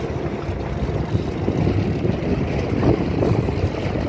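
Steady low rumble of a fishing boat's motor running at low speed, mixed with wind on the microphone, with faint voices about three seconds in.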